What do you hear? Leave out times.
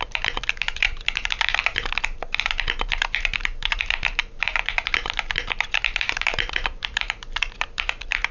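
Typing on an Epomaker GK68XS 65% keyboard in an aluminium case with an FR4 plate and stock Akko CS Blue tactile switches.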